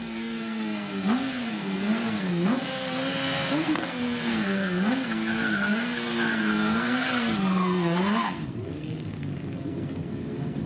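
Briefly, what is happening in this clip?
Sport motorcycle engine held at high revs at the drag strip start line, the revs rising and dipping repeatedly as the throttle is worked.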